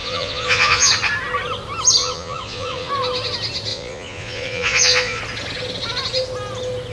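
Small birds calling and twittering, with several short, fast high trills, over a faint steady low hum.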